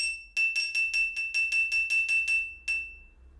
Sound effects > Other
Glass applause 2
Rode, cling, solo-crowd, Tascam, wine-glass, person, individual, stemware, clinging, XY, single, glass, NT5, applause, indoor, FR-AV2